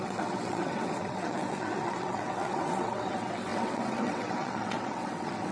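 Mahindra Arjun 555 tractor's four-cylinder diesel engine idling steadily, mixed with the diesel engine of a JCB 3DX backhoe loader working alongside it.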